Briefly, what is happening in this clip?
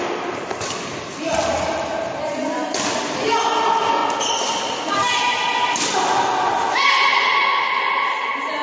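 Badminton rally in an echoing sports hall: sharp knocks of rackets hitting the shuttlecock and thuds of feet on the court, with voices calling.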